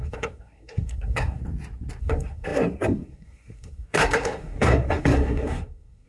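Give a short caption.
Irregular knocks, bumps and thumps of a hard tool case and a ladder being handled against a wooden concrete form wall. Several sharper knocks stand out.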